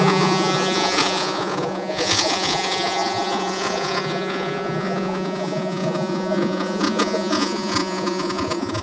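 Saito FG-84R3 84 cc three-cylinder four-stroke gasoline radial engine of a 1/3-scale Piper J-3 Cub model plane in flight. At the start its note drops in pitch as the plane passes close, then it settles into a steady drone as the plane flies away.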